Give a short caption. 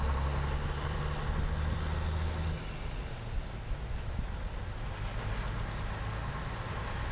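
1964 Mack B61 truck's Thermodyne diesel engine running as the tractor unit pulls through an intersection and drives off.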